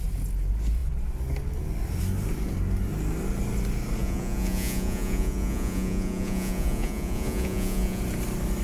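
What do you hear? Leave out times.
Mitsubishi Pajero's 2.8-litre turbo-diesel engine working hard under load as the vehicle ploughs through deep snow on unstudded tyres, heard from inside the cabin.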